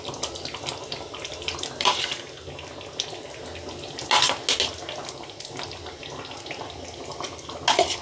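Metal spoon scraping and clinking against a bowl a few times as fresh cream is spooned and dropped onto a curry in a pan, over a quiet steady background.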